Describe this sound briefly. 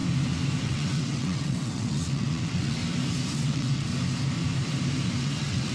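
Heavy forge-shop machinery running with a steady low hum, even in level throughout, with no blows or press strokes.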